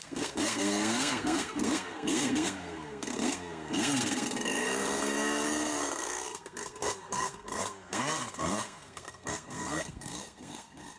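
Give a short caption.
Dirt bike engine revving up and down in quick bursts as it is ridden, with the pitch rising and falling over and over.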